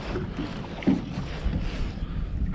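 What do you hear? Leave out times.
Wind buffeting the microphone, with choppy water slapping against a bass boat's hull, as a steady rough rumble.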